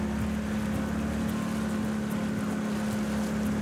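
Outboard motor on an inflatable dinghy running steadily under way, a constant engine drone.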